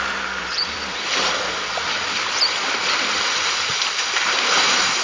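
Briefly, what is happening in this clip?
African elephants wallowing in a shallow river: water splashing and sloshing in uneven surges as they roll and wade.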